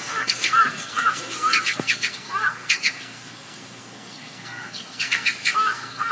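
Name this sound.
bird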